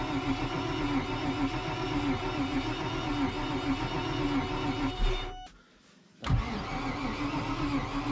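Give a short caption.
Boat's inboard engine being cranked over by its starter motor on booster batteries, turning over with an even pulsing churn but not catching: it is getting no fuel, and the battery is running down.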